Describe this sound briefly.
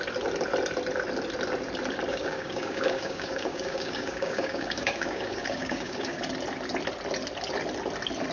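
A thin, steady stream of aqueous indigo carmine solution poured from a height into a tall glass beaker, splashing continuously into the liquid already in it.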